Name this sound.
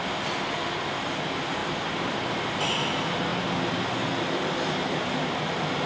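background noise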